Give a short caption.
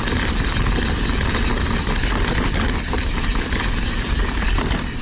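Mountain bike riding over rough, rocky trail: the tyres on rock and the bike rattling, with a steady rush of wind noise and small knocks throughout.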